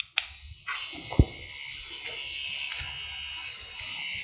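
Wireless Defenderr Vector permanent-makeup pen machine, set to a 3.6 mm needle stroke, switched on with a couple of clicks and then running with a steady high-pitched whir. A single sharp knock about one and a half seconds in.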